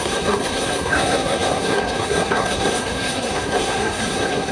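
Centrifugal spinning machine for concrete pipes and poles running, its steel mould turning on the drive wheels with a steady, rapid mechanical rattle over a motor hum.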